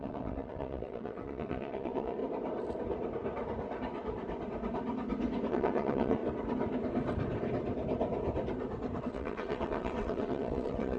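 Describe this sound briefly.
Steam locomotive working hard at the head of a passenger train, its exhaust and running growing steadily louder as it approaches.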